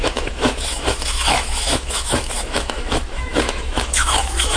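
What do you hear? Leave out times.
Shaved ice crunching, close up, as it is chewed and scooped with a metal spoon.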